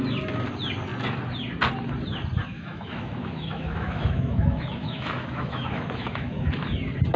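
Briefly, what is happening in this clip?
Birds chirping over and over in short descending calls, with footsteps scuffing on dirt and gravel.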